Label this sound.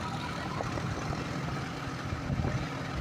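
motor scooter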